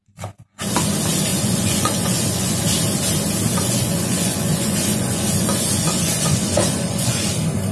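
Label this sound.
chopping, frying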